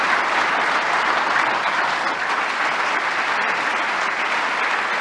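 Large audience applauding, with dense, steady clapping.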